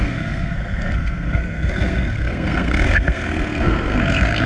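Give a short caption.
Motocross dirt bike engine, heard up close from on the bike, revving hard with its pitch rising and falling again and again as the rider twists the throttle and shifts gears. A few sharp knocks cut through here and there.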